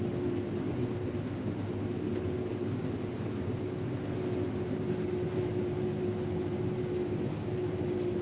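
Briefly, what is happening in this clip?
New Holland combine harvester running steadily while harvesting grain: a constant machine drone with a steady hum.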